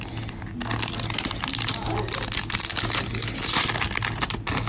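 A trading-card booster pack wrapper being torn open and crinkled, a dense run of rapid crackles that starts about a second in and stops shortly before the end.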